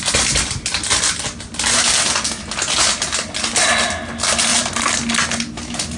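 A holo Pokémon trading card being ripped up and crumpled by hand: a papery crinkling and tearing that comes in several separate spells.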